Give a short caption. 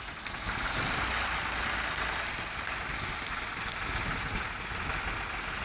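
New Holland 3630 tractor's diesel engine running under load while its front-end loader digs into a gravel pile and lifts a full bucket: a dense, steady rumble with a few sharp clicks.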